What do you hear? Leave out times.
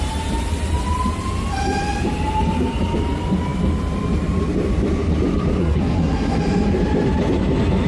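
Electric commuter train passing close by, with a whine that climbs in pitch in repeated steps as it accelerates, over a rumble and clickety-clack of wheels on the rails. The noise grows loudest mid-way.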